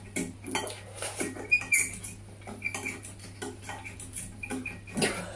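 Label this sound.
cutlery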